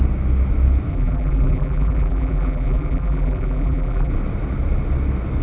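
Suzuki Alto driving along a road, heard from inside the cabin: a steady rumble of engine and tyre noise, strongest in the low end.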